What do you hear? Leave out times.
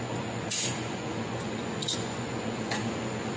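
Steady low machinery hum, with scattered sharp metal clicks and a brief scrape as a wrench works the bolts of a bearing housing.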